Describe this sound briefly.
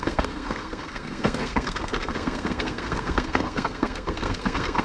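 Mountain bike riding down a rough trail: continuous tyre noise and rattling of the bike.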